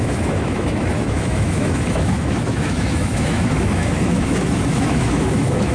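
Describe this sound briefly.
Ww class steam locomotive No. 644 hauling a train, heard from the open balcony of a carriage behind it: a steady rumble of the train running, with wind and rain noise.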